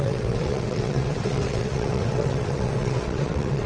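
2010 Subaru WRX's turbocharged flat-four engine running steadily, heard from inside the car at speed.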